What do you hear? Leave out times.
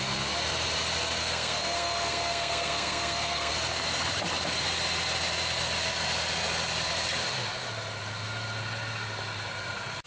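Jeep engines running under load while a stuck Jeep Cherokee XJ is pulled from the front on a tow strap.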